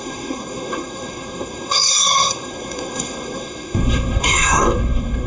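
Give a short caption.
Cat meowing over and over: about a dozen short, high-pitched meows.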